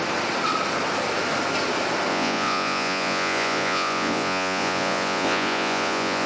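An open-die forging press works a red-hot ring forging: a loud, steady mechanical roar with a few brief faint squeals, and two sharp metallic clicks near the end.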